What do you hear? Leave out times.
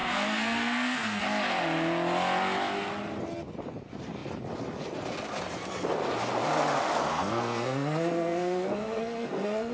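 Rally cars driven flat out one after another, engines revving hard and climbing in pitch through gear changes, in about four separate passes that each rise and fall away.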